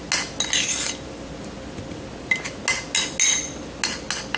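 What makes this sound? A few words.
spoon and bowl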